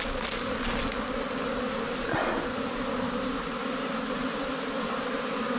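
Honey bees buzzing around their hives in a steady hum. The colonies are coming alive and starting to fly on an early-spring day after winter.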